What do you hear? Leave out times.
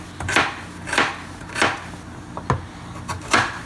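Kitchen knife chopping a carrot on a wooden cutting board.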